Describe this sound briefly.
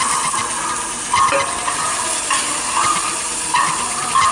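Food frying in a pan on a gas stove, sizzling steadily, with scattered clicks.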